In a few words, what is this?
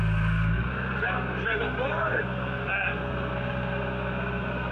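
skid steer loader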